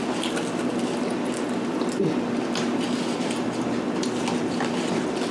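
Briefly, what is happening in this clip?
Several people chewing pizza and garlic bread, with wet mouth sounds and scattered light clicks and taps.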